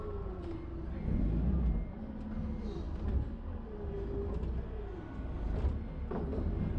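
Toyota counterbalance forklift's engine and hydraulics running, the pitch rising and falling as the mast levers are worked, with a few sharp knocks.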